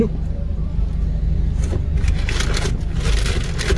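Steady low hum of a car idling, heard inside the cabin. From about two seconds in comes a run of crackly scrapes as a plastic spoon digs ice cream out of a cup.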